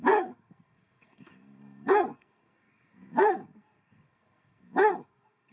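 Basset hound barking: four loud single barks about a second and a half apart, the first two led in by a short low growl.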